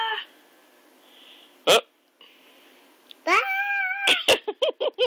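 A baby's high-pitched squeals: one held squeal at the start, a rising then held squeal about three and a half seconds in, and a quick run of short squeaky bursts near the end. A single sharp click about one and a half seconds in.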